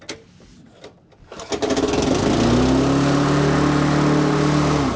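An early Briggs & Stratton single-cylinder lawnmower engine is pull-started about one and a half seconds in. It revs up, runs steadily at speed for about three seconds, then cuts out near the end. This is a test run after its governor spring was adjusted to raise the speed and cure its hunting.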